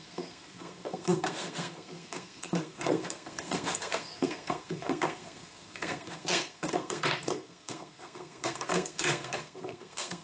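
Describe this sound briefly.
Scissors cutting holes in the thin plastic of a 5-litre water bottle: a long run of irregular snips and plastic crackles.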